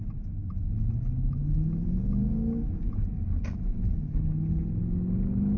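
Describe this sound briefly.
Audi S5 with an AWE Tuning aftermarket exhaust, heard from inside the cabin over road noise, cruising with a steady exhaust drone.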